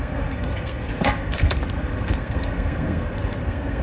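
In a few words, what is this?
clicks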